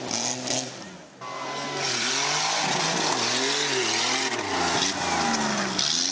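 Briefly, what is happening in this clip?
Off-road trucks' engines revving hard as they power through a mud and dirt course, the pitch climbing and falling again and again.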